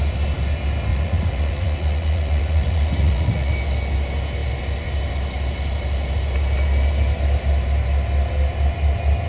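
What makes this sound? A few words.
diesel locomotive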